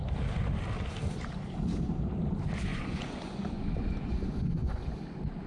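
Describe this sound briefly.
Wind buffeting the camera's microphone, a steady low rumble, with occasional brief rustles of the rod and reel being handled.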